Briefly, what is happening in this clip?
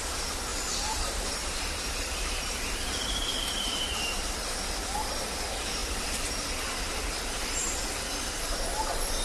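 Outdoor bush ambience.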